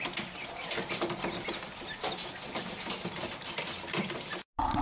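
Young quail in a brooder, a scatter of soft chirps and quick taps from the birds moving and pecking on the wire floor and feeders. Near the end the sound cuts off and a louder steady hum begins.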